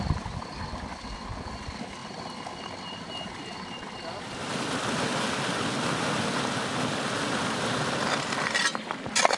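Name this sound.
flowing water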